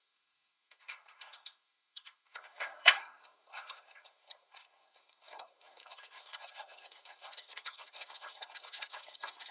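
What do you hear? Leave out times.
Small metal clicks, clinks and scrapes as a steel bolt with a spacer sleeve and washer is handled and pushed through a hole in a steel shredder panel. A faint ringing note follows some of the knocks.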